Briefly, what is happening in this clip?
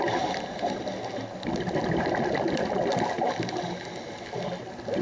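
Scuba diver's exhaled bubbles from a regulator, heard underwater.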